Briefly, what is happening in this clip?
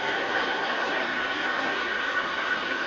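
Victor engine lathe running with a steady high whine while an insert parting tool is hand-fed into a spinning steel drill-rod workpiece, cutting an undercut.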